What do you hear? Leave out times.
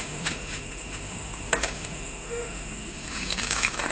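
Water splashing and dripping from wet potted and hanging plants in scattered, irregular bursts.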